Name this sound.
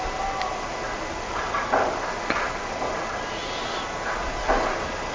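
room ambience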